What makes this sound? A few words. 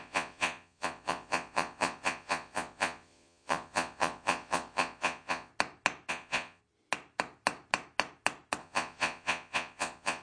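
hammer on anvil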